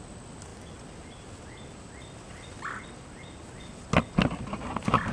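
Crunching and rustling in dry woodland brush and leaf litter from about four seconds in: a quick, uneven run of sharp crackles. Before that, faint short bird chirps repeat about twice a second over a low outdoor background.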